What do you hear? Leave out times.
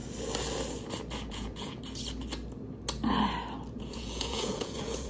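Close-up mouth sounds of sucking the juice out of a boiled crawfish's head and shell.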